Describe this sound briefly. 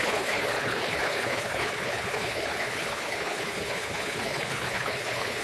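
Three-rail O-gauge model trains running around the layout track: a steady whirring rumble of the locomotive motors and wheels on the rails.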